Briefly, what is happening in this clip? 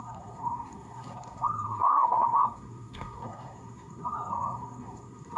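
Zebra doves cooing.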